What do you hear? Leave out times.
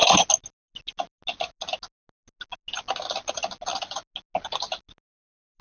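Typing on a computer keyboard.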